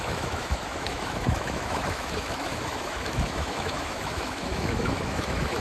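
Shallow river water rushing and rippling over stones and pebbles in a steady rush, with light wind buffeting the microphone.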